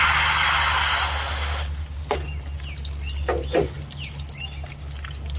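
Water spraying from a garden hose's pistol-grip nozzle into a shallow tray, cutting off suddenly about one and a half seconds in. Then two sharp knocks about a second and a half apart.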